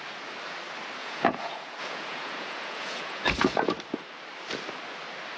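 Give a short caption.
Axe splitting firewood.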